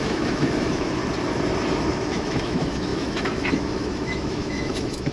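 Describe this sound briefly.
Steady low rumble of a car's engine and running gear, heard from inside the car, with a few faint clicks and rattles.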